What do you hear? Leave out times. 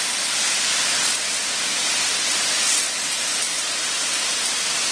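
Railway bogie and wheelset washer: a machine hum with several steady tones.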